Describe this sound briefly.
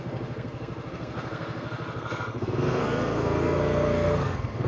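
Honda Forza 300 scooter's single-cylinder engine idling.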